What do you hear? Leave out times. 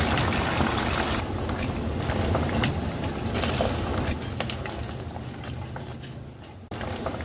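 Chicken pieces deep-frying in hot oil in a wok, the oil sizzling and bubbling steadily.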